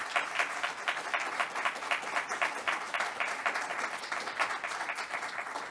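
Audience applauding: dense clapping that thins out near the end.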